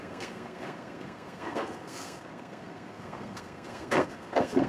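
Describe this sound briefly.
Steel replacement quarter panel being handled and worked onto a car body shell: sheet metal scraping and flexing in a few surges.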